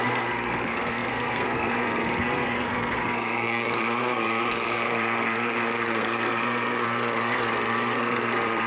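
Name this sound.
nitro engine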